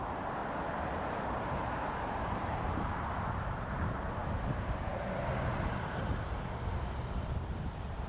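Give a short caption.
Road traffic passing along a multi-lane city avenue, heard from a moving bicycle with wind rumbling on the microphone.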